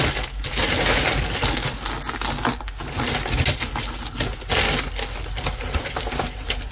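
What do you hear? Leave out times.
Tangled costume jewelry being handled and pulled out: beads, chains and shells clicking against one another, with a crinkling rustle throughout.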